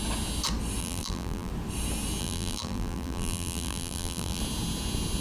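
The tiny motor of a Cheerson CX-10 micro quadcopter spinning its propeller with a faint, steady high whine, a fault that keeps one motor running even with the quad switched off. Three sharp clicks come in the first three seconds, and the whine drops out for about two seconds after the second click, then comes back.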